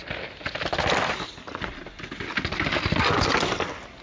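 Mountain bike clattering and crunching over rock and loose dirt, in two loud bursts of dense rattling, one about a second in and one around three seconds in.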